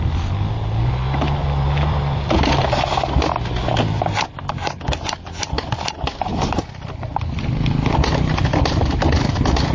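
Dirt bike engine running, its revs rising briefly early on. Then for a few seconds there is a run of sharp clacks and knocks, after which the engine drone goes on with scattered knocks.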